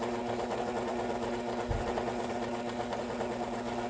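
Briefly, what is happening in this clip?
A vintage Proctor Silex blender's small electric motor being run to burnout.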